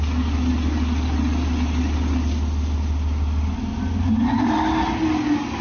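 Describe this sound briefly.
Heavy diesel engine of mining machinery running with a steady low drone.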